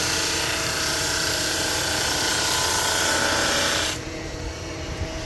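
A 16-by-32 drum sander sanding a curved wooden piece as it feeds through: a loud, steady rushing hiss that drops about four seconds in to the machine's quieter running hum once the piece has cleared the drum.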